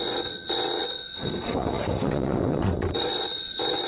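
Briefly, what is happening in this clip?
A hard-shell wheeled suitcase knocking and thudding against wooden stair steps as it is hauled.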